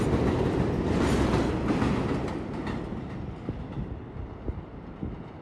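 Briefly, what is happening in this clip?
Subway train running on the rails: a loud, dense rumble with repeated clacks of the wheels over the track.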